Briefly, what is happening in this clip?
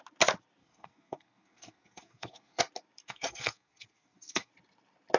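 A sealed box of Select AFL Footy Stars trading card packs being opened by hand: irregular bursts of tearing and crinkling wrapper and cardboard, mixed with sharp knocks and taps.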